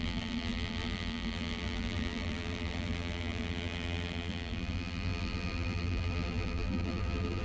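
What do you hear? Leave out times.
A vehicle engine running steadily at idle.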